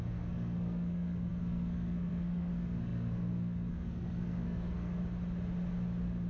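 Cessna 310's twin piston engines and propellers droning steadily in the cockpit on final approach, a constant low hum with no change in pitch.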